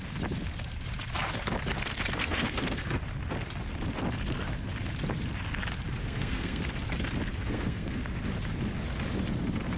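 Wind buffeting the microphone of a rider-mounted action camera on a fast mountain-bike descent, mixed with the clatter and rattle of the bike over rough dirt trail. It gets louder about half a second in as speed picks up.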